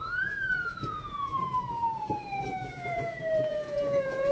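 Ambulance siren wailing: one tone rises to a peak about half a second in, falls slowly for nearly four seconds, then begins to rise again near the end.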